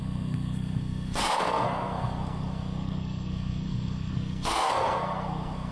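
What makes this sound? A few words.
pistol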